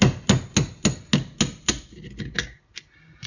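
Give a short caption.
Brass-and-polymer hammer tapping a 1/8-inch pin punch to drive the frame pins out of a Smith & Wesson Bodyguard 380 pistol frame on a bench block.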